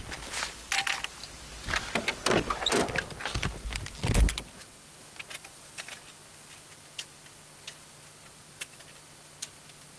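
Wind rumble on the microphone with handling knocks and clicks, then a car door shuts with a heavy thump about four seconds in, cutting off the wind. After it, quiet car-cabin stillness with a faint steady hum and a few soft ticks.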